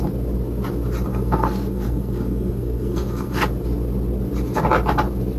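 A kitchen knife cutting through slices of white sandwich bread on a cutting board, heard as short, scattered scratchy rasps of the blade through the bread and crust. A steady low hum runs underneath.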